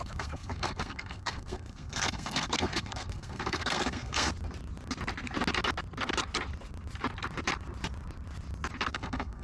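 Hands setting up a plywood taper jig on a table saw: the board and jig slid and shifted, and T-track hold-down clamps set into place, giving an irregular run of scrapes, clicks and knocks.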